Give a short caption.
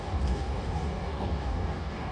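Hankyu Takarazuka Line electric train running between stations, heard from inside the car: a steady rumble of wheels on rails.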